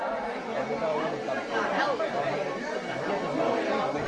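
Crowd chatter: many people talking at once, a steady babble of overlapping voices.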